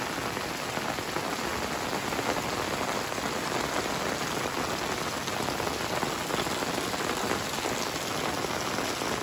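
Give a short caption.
Heavy rain falling steadily on tiled roofs and paved ground: an even, dense hiss that keeps up without let-up.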